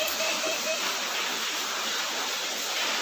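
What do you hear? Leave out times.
Steady hiss of heavy rain, described as noisy, with a few faint clicks over it.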